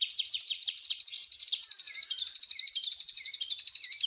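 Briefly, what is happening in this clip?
Recorded songs of a crested jay (cililin) and an olive-winged bulbul (kapas tembak) played together as a training 'master' for cage birds. The sound is a continuous, fast, rattling trill of rapidly repeated high notes, with short lower slurred whistles now and then.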